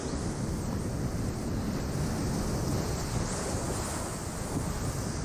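Whitewater rapids rushing steadily and loudly around a kayak, with water splashing over its deck close to the microphone.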